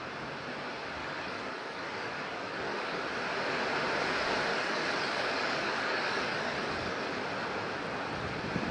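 Strong wind rushing through the trees and shrubs, a steady surf-like roar that builds to its loudest about three and a half to five and a half seconds in and then eases slightly.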